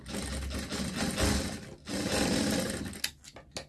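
Industrial sewing machine stitching along folded fabric strips in two runs, with a brief stop about two seconds in. A few sharp clicks follow near the end.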